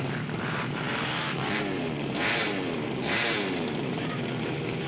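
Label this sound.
motorcycle engine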